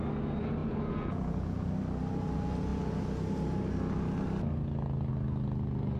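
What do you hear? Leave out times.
ATV engine running under way, its pitch falling and climbing again several times as the throttle is eased off and opened up.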